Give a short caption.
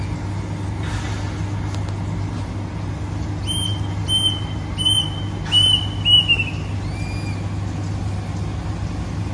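A steady low mechanical hum.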